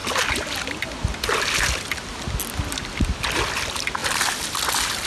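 Irregular splashing and sloshing of water as a hooked black bass thrashes at the surface while being played.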